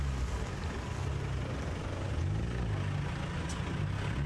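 Car engine running at low revs with a brief rise in revs about two and a half seconds in, as a car rolls slowly past.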